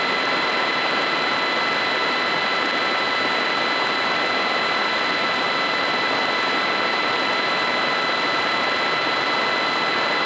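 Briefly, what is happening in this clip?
Rotax 912UL four-cylinder engine and propeller of a Kolb Mark III ultralight droning steadily in cruise flight, mixed with rushing wind noise.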